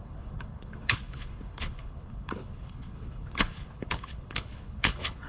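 Hand shovel digging in soil: about a dozen sharp knocks and scrapes of the blade at uneven intervals, coming thicker and louder in the second half.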